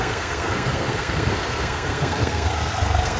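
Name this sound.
traffic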